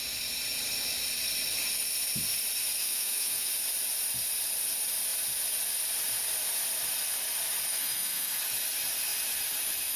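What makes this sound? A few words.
air leak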